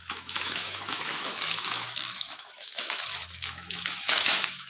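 Gift wrapping and packaging rustling and crinkling as a present is torn open and its contents pulled out, in a run of irregular crackles.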